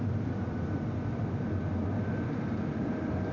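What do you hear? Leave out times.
Steady rumble of a moving vehicle.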